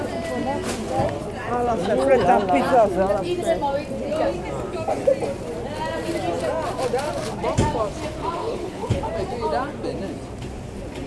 Maastricht, Pays-Bas - Local market
On the main square of Maastricht, there's a local market, essentially with food trucks. Discreet people buy meal in a quiet ambiance.
Maastricht, Netherlands